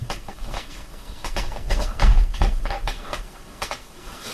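Irregular light clicks and knocks with a dull thump a little over two seconds in, growing quieter in the last second: handling and movement noise as someone moves about the room.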